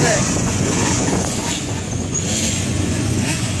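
Dirt bike and ATV engines running at low speed as the vehicles roll slowly past in a line, a steady mixed rumble.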